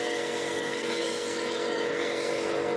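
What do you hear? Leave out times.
Pressure washer running with a foam lance spraying snow foam: a steady motor hum under a hiss of spray.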